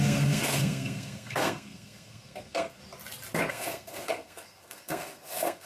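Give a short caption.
Irregular clicks, taps and clinks of a small metal measuring cup and paint cans being handled on a workbench.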